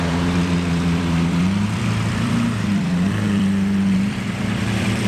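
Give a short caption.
Lamborghini supercar engines, a Huracán V10 and an Aventador V12, revving and accelerating in slow city traffic, the pitch rising and falling with each blip of the throttle.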